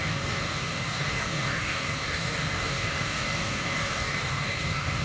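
Heavy diesel farm machinery running steadily at constant speed: a low drone with a thin, steady high whine over it.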